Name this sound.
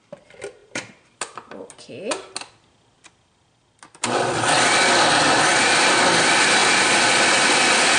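blender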